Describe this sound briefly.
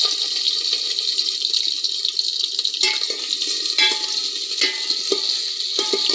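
Cut potatoes frying in hot oil in an aluminium pot: a loud, steady sizzle that slowly eases.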